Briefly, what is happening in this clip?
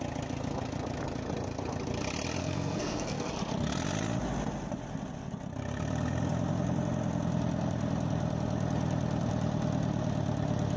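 A 1959 Allis-Chalmers D17's 63-horsepower, liquid-cooled four-cylinder gasoline engine running at idle. It dips briefly.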